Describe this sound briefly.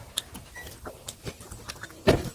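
Close-up mouth sounds of two people eating chicken liver and gizzards with rice: chewing, lip-smacking and small wet clicks.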